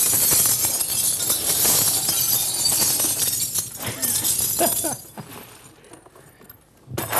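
Broken glass bottles poured out of a crate onto a cloth on the floor: a long, loud cascade of crashing and clinking shards that dies away about five and a half seconds in.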